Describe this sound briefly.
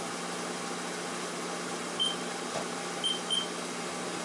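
Haas SL-30 CNC lathe running with a steady machine hum. Four short, high beeps stand out over it.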